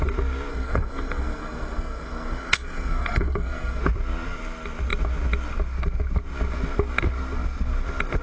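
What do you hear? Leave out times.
KTM 200 EXC two-stroke single-cylinder engine revving up and down over and over as the enduro bike climbs a rocky trail, heard from a helmet-mounted camera, with scattered sharp knocks.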